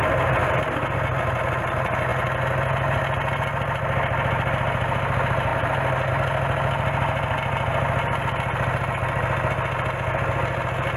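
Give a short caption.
Engine of a 1928 Norton motorcycle fitted with a J.A.P. engine, running on the road, with road and wind noise.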